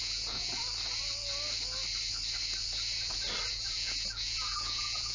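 Cicadas buzzing steadily in a high, even drone, with a few faint short animal calls beneath.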